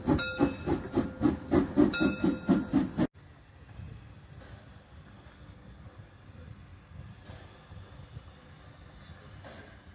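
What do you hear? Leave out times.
Narrow-gauge steam tank locomotive of the Molli line working hard as it pulls away with its train, its exhaust chuffs coming quicker and louder over steam hiss.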